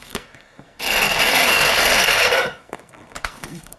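Small electric mini food processor running in one burst of about a second and a half, its blade chopping a thick rosemary, garlic and parsley paste, the motor's pitch wavering as it works. Short plastic clicks come before it as the lid is fitted and after it as the lid is taken off.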